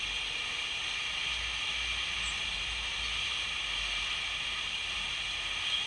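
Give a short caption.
Steady outdoor hiss with wind gusts buffeting the microphone as a low, uneven rumble.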